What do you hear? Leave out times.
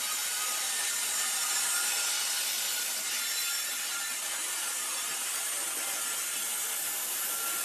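Steel wheels of a long freight train's last cars and trailing locomotive grinding and hissing along curved rails, with faint high squeals, going on as the train rolls away around the bend.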